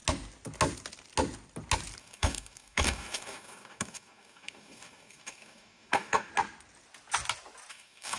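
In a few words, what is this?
machete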